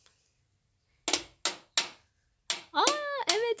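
A plastic toy hammer tapping four times on a plastic toy workbench, sharp short knocks over about a second and a half, followed by a small child's high-pitched voice near the end.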